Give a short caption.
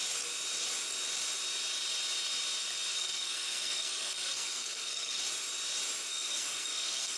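Electric hand mixer running steadily, its beaters whirring through a thick batter in a bowl, with a steady high motor whine.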